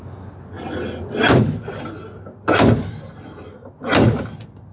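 Slide hammer bolted to the front wheel hub of a 2001 Toyota RAV4, its sliding weight struck against the end stop three times, about every second and a half: three sharp knocks pulling the hub out to replace the front wheel bearing.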